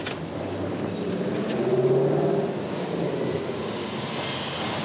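A Ram 1500 pickup truck driving past close by, its engine and tyre noise swelling to a peak about two seconds in and then easing off, over general street traffic.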